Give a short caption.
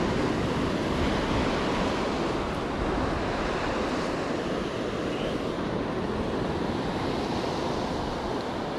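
Gulf of Mexico surf washing onto a sand beach.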